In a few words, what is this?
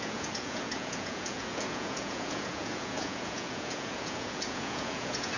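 rain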